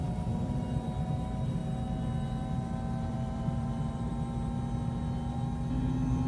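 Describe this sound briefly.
Small helicopter's engine running steadily, heard from inside the cabin: a steady low rumble with a few held tones above it.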